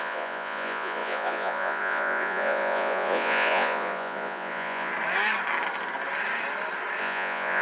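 Snowmobile engines revving in the distance, their pitch rising and falling again and again as the throttle is worked.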